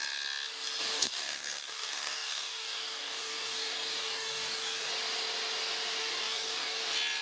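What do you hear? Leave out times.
Ridgid table saw with a dado blade stack cutting rough tenons in African mahogany: the saw's motor hums steadily while the stacked blades chew through the wood on each pass.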